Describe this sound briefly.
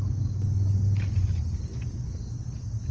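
Outdoor garden ambience: crickets chirping over a steady low rumble, with pepper-plant leaves rustling as a hand handles jalapeño peppers.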